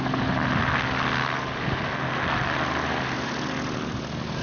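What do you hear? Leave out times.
Robinson R44 light helicopter flying overhead: the steady drone of its two-bladed rotor and piston engine.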